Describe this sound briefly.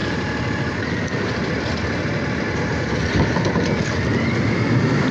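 Automated side-loader garbage truck working at the curb: its engine and hydraulic arm run as the arm lifts a trash cart and empties it into the hopper, with several sharp knocks from the cart and arm.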